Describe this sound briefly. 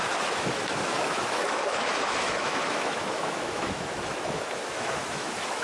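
Sea water rushing and splashing along a sailboat's hull as it sails through waves, with wind buffeting the microphone.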